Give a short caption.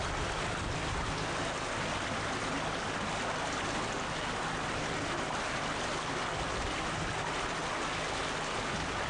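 Water flowing steadily along a shallow stone-lined canal, a continuous babbling trickle.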